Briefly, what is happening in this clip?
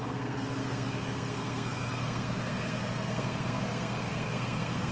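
A 1979 International 1086 tractor's 6.8-litre six-cylinder turbo diesel running steadily at idle.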